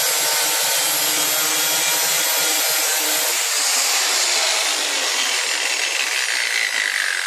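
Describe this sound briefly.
Angle grinder with a flap disc sanding rust off a car's steel wheel-arch edge, running steadily with a high whine.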